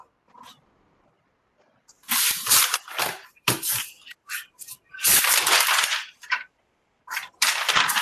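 Loud bursts of crackling, rustling noise from a student's unmuted microphone coming through a video call. They come in several clusters starting about two seconds in, and the longest is near the middle.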